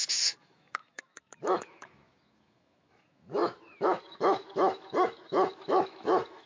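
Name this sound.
dog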